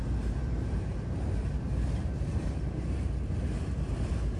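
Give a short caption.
Freight cars rolling across a steel railroad bridge: a heavy, steady low rumble of wheels on rail.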